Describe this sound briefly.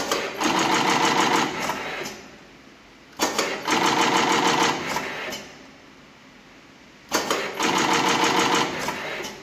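Semi-automatic flat cable crimping machine running four work cycles.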